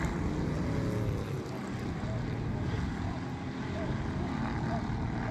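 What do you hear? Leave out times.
Street stock race cars running laps of an oval, their engines droning steadily from across the track.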